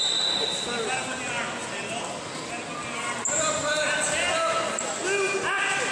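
Voices calling out in a large echoing hall, with thuds from two freestyle wrestlers grappling on the mat.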